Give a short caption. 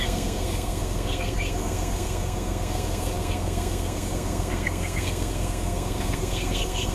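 Wild birds calling in short, rapidly repeated chirping trills over a steady low rumble.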